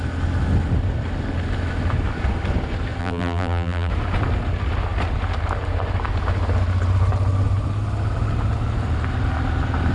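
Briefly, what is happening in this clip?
Honda Transalp XL600V's V-twin engine running steadily on the move, a loud low drone whose pitch rises and falls gently with the throttle.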